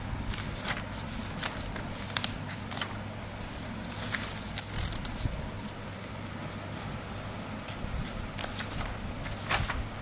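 Paper notebook pages being handled and turned by hand: scattered rustles and flicks, the loudest near the end as a page is flipped over, over a low steady hum.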